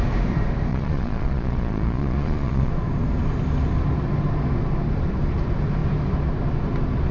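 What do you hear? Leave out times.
Semi-truck's diesel engine running under way, with steady road and tyre rumble.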